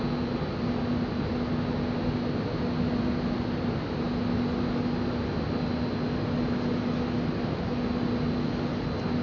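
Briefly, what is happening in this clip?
Ventilation fan running steadily: a continuous rushing noise with a low, constant hum.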